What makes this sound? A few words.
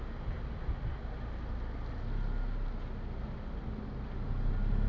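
traffic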